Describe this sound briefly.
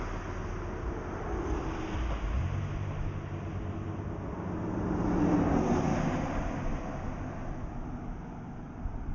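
Road traffic: cars driving up the road, their tyre and engine noise swelling and fading several times, over a low rumble of wind on the microphone.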